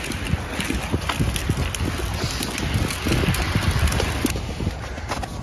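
Footsteps and stroller wheels rolling on a paved path: a run of irregular soft knocks over a low rumble of wind on the microphone.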